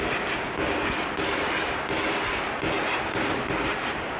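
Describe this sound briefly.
Chalk writing on a chalkboard.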